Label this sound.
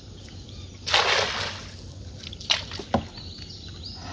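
cast net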